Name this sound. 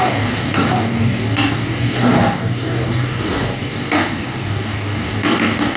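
ladle in wok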